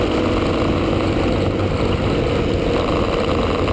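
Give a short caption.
Onboard sound of a Honda Cadet kart's single-cylinder Honda GX160 four-stroke engine running at racing speed. It is loud and continuous, and its note repeatedly dips and climbs as the kart slows for corners and accelerates out of them.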